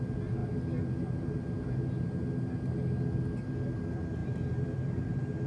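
Turboprop airliner's engines and propellers running at low power as the aircraft taxis, heard from inside the cabin. The sound is a steady low drone with a constant thin high whine above it.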